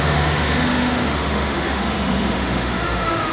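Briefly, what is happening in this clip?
Great Western Railway diesel multiple unit arriving along the platform, its engine rumble and wheel noise growing steadily louder as it draws alongside.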